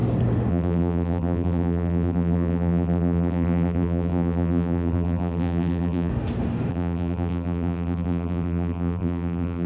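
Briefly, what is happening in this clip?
Steady running noise heard inside a CPTM electric suburban train moving at speed, with a steady low hum beneath it.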